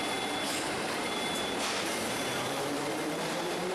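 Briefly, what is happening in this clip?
Moscow Metro 81-760A/761A electric train pulling away from the platform: the whine of its traction inverters and motors starts low and rises steadily in pitch as it accelerates.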